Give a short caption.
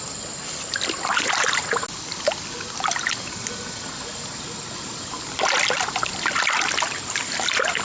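Hands splashing and sloshing in a small pool of muddy water dug into creek gravel, with scattered splashes and gravel being scooped.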